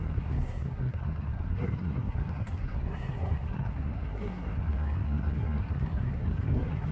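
Sightseeing boat's motor running steadily, a low rumble with the hiss of water and wind around the hull.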